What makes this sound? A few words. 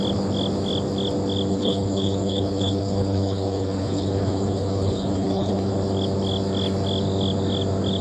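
insects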